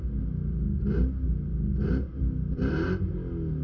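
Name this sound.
car engine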